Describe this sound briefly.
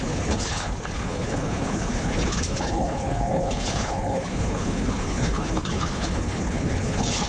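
Cab noise on the footplate of an LNER Class A4 steam locomotive under way: a loud, steady rumble and clatter of the moving engine.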